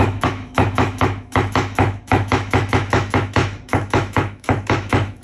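Chinese cleaver slicing half a red onion on a plastic cutting board: a steady, even run of quick chops, about five a second.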